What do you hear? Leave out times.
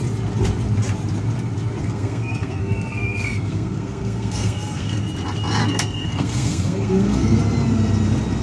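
SDLG wheel loader's diesel engine running under load while digging and lifting soil, its pitch rising and falling several times as the engine revs up and eases off.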